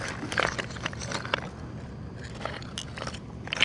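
Oyster shells clicking and crackling: irregular sharp clicks, thick in the first second and a half, then sparser, with one loud click near the end.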